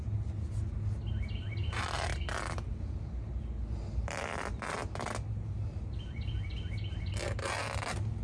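Cloth rag rubbing and wiping over a car's plastic dashboard and steering column in three short spells. A small bird chirps in two quick runs of repeated notes, one shortly before the first wipe and one before the last.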